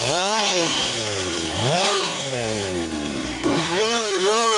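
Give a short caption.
Husqvarna 560XP two-stroke chainsaw cutting a felled tree.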